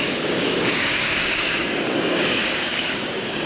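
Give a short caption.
BR Standard Class 4 2-6-4 tank locomotive 80097 moving slowly.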